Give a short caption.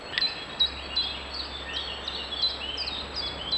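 Several songbirds singing together, a dense, unbroken stream of quick, high, twittering notes.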